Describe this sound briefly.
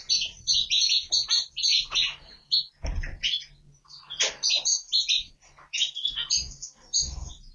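A pair of zebra finches calling over and over with short, nasal, horn-like beeps, with a few brief pauses.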